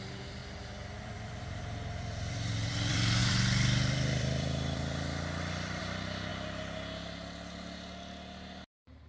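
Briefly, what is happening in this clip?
Motorcycle engine passing by on a winding road, growing louder as it approaches and falling in pitch as it moves away.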